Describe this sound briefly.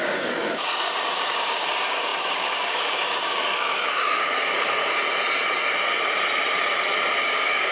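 Blowtorch flame burning with a loud, steady hiss while it heats a spoonful of zinc pennies to melting.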